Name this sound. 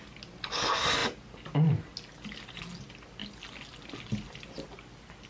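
slurping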